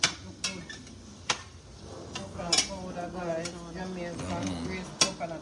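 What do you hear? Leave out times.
Metal spatula clinking and scraping against a stainless steel sauté pan as onions, peppers and pumpkin are stirred.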